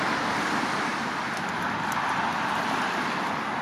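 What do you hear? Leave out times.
Steady road traffic noise on a street, with the rush of passing vehicles swelling louder a few times.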